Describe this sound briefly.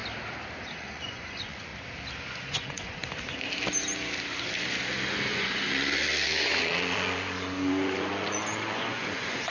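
A motor vehicle drives past.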